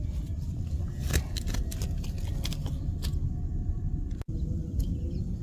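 Steady low outdoor rumble with a few light clicks and taps from handling fishing tackle. The sound cuts out for an instant about two-thirds of the way in.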